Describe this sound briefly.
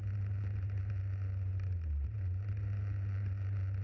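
Motorcycle engine running at a steady cruising speed over a constant rush of wind.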